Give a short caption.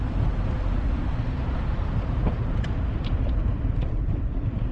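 Steady rumble of wind and road noise from a bicycle riding along a cycle path, with traffic running on the road alongside.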